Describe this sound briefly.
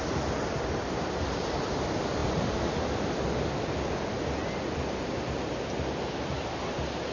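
Surf from small waves breaking and washing up a sandy beach.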